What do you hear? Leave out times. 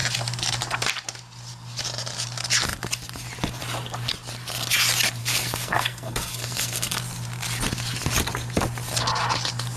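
Paper catalog pages being handled and turned: scattered rustles, scrapes and clicks, with a steady low hum underneath.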